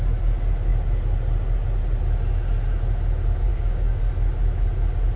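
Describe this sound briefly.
Kenworth semi truck's diesel engine idling steadily, a low, even rumble heard inside the parked cab. The truck has been pulled over for a parked DPF regeneration because the filter is full and the engine was derating.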